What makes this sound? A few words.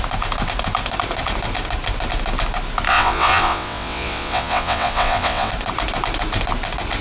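clicking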